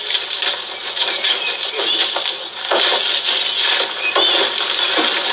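Field sounds of work in a cleared patch of rainforest: irregular rustling, clicks and taps, with a few short high chirps scattered through.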